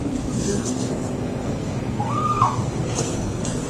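Dry-erase marker writing on a whiteboard: faint scratchy strokes, with one short squeaky tone rising and falling about two and a half seconds in.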